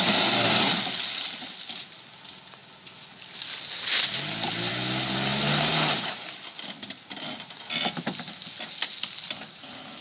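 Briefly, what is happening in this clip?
Suzuki Sidekick four-cylinder engine revving as it claws up a steep dirt slope, over the crunch and crackle of tyres churning through dry leaves, with sharp snaps of twigs and branches.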